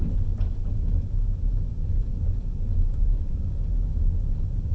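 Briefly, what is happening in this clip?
Passenger train running steadily, a deep continuous rumble heard from inside the carriage at the window, with a few faint clicks and knocks here and there.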